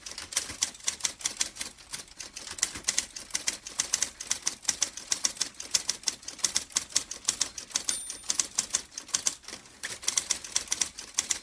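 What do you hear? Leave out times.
Typewriter keys clacking in a rapid, continuous run of keystrokes as text is typed out.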